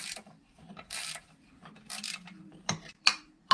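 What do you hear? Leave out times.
Hand ratchet wrench clicking in short spells, with tools clinking, as bolts are worked on a small outboard motor.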